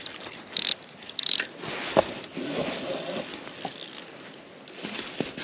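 Spinning reel ratcheting and whirring as a hooked trout is reeled in against the pull of the fish, with two short sharp bursts in the first two seconds.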